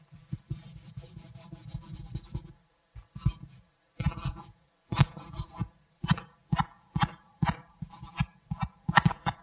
Sound effects > Objects / House appliances
Recording of leather swiping